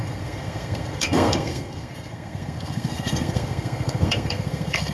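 A steady low engine rumble with an even pulse, like a motor vehicle idling, with a few sharp clicks about a second in and twice near the end.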